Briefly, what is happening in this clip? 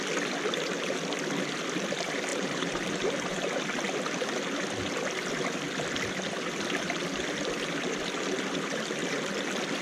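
Small rocky mountain stream of snowmelt trickling and spilling over stones in little cascades, a steady, even water sound.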